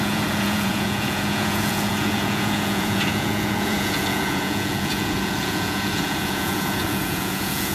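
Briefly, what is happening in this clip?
Claas Lexion 760TT combine harvester running steadily while harvesting wheat: a constant engine drone with a strong steady hum and the whir of its threshing machinery, unchanging throughout.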